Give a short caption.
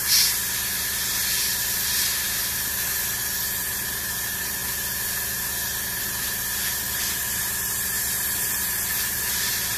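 Gravity-feed airbrush spraying paint: a steady hiss of compressed air.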